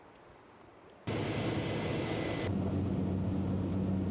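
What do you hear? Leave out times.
Floatplane engine and propeller droning loud and steady from inside the cabin, with a strong low hum.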